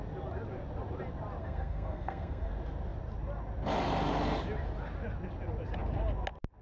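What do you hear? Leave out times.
Rally service-area ambience: a steady low hum with background chatter from the crew working on the car.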